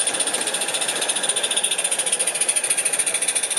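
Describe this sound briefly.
Large-scale model steam locomotive running past with a coach, its exhaust chuffing in a fast, even beat over a steady hiss.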